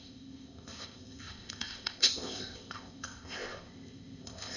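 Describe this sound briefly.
A person eating instant ramen.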